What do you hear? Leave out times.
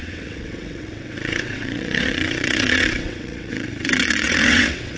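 ATV engine running under load on a rough woods trail, rising in several revving surges between steadier stretches.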